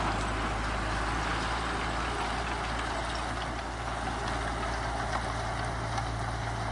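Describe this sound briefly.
Heavy diesel earthmoving machinery at work.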